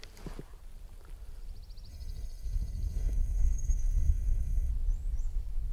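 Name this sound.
wind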